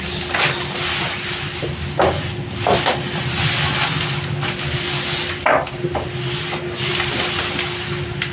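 Gloved hands pulling and folding a mass of patisa (soan papdi) sugar strands on a plastic sheet: rubbing and rustling, with several sharp knocks, the loudest about five and a half seconds in. A steady hiss and a faint low hum run underneath.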